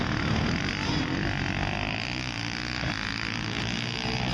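Several supermoto motorcycles racing past, their engines revving up and down through the gears.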